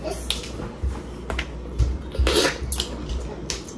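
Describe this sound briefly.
Crab-leg and lobster shells being cracked and pulled apart by hand: a string of sharp, irregularly spaced snaps and clicks.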